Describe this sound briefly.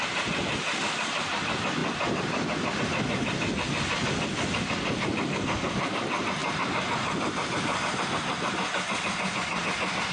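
Steam locomotive working a train.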